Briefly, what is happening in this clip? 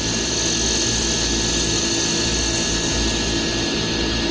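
A camera drone's electric motors and propellers whining steadily over a hiss, with a low hum underneath.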